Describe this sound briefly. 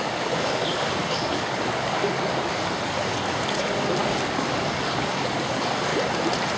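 Steady, even background hiss of outdoor ambience.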